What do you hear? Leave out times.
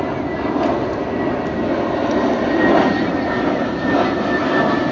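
An aircraft flying over.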